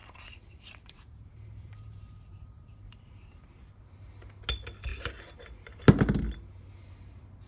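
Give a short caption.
Steel transmission gears and thrust washers being handled on a workbench.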